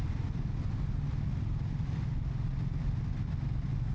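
Royal Enfield Classic 350's single-cylinder engine running steadily on the move, with steady wind rush, heard through a microphone inside the rider's helmet.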